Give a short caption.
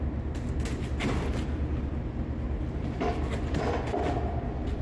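Clunks and scrapes of a homemade wooden jack stand and its upright steel pipe being handled on a concrete floor.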